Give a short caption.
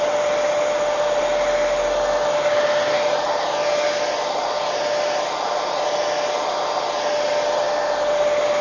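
Hair dryer running continuously: a steady rush of blown air with a constant motor whine.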